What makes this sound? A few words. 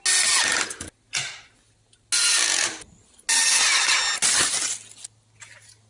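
cordless screwdriver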